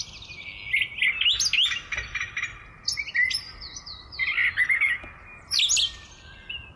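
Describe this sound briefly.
Songbirds chirping and singing: a near-continuous run of short, varied, high-pitched phrases with only brief gaps between them.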